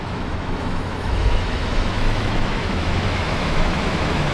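City road traffic: a steady rush of car tyres and engines on the street.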